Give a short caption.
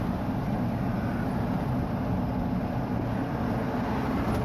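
Steady engine and road noise of a vehicle driving along a highway, heard from inside the vehicle.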